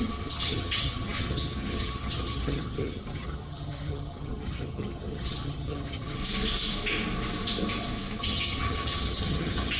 Molėtai, Lithuania, in the drainage
small mics placed in the drainage well on the street